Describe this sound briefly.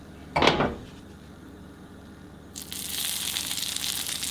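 Hot basting butter sizzling on a freshly seared steak, with a few short pops early on.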